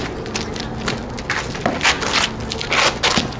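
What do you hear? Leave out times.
Freeball rally on an asphalt court.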